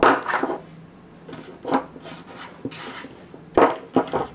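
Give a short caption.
Loose LG 18650 lithium-ion cells clacking and rubbing on a desk as they are handled and lined up, with a series of sharp clicks and knocks as multimeter test probes are put to them to check each cell's voltage.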